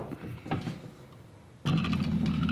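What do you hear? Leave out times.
Techsew 2750 Pro cylinder-arm leather sewing machine, driven by its servo motor, stitching leather at a slow pace.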